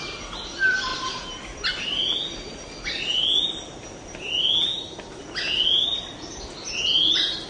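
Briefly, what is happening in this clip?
Several birds calling and singing.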